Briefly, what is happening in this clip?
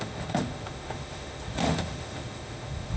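About a dozen irregular sharp knocks and clicks.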